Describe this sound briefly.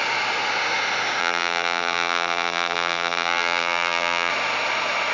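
Handheld electric heat gun running steadily, blowing an even rush of hot air to dry and warm vinyl wrap film.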